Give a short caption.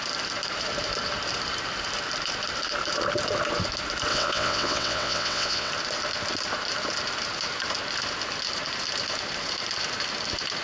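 Underwater ambience over a rocky seabed, picked up through a camera housing: a steady fine crackle of many small scattered clicks.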